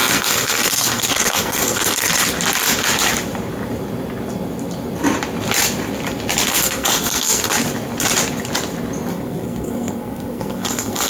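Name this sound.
snack bag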